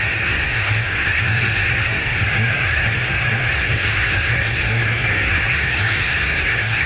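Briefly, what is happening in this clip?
Kawasaki ZZR 1400's inline-four engine running steadily at cruising speed, mixed with wind and road noise from the moving motorcycle. Steady and loud, with no marked revving or gear changes.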